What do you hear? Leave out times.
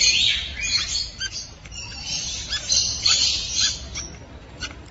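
Lovebirds chirping and chattering in quick, high-pitched bouts.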